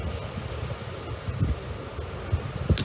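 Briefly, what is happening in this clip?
Wind rumbling and buffeting on the microphone outdoors, rising and falling in gusts.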